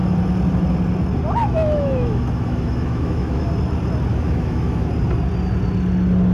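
Docked fast ferry's engines running with a steady low hum, under a low rumble and a few voices. The hum cuts off suddenly about two-thirds of the way through, leaving the rumble and voices.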